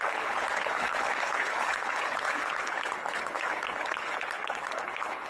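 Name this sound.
applause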